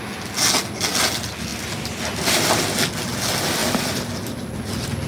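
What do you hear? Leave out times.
Cloth rustling and swishing in irregular bursts as a printed khadi suit fabric and a soft shawl are handled and spread out.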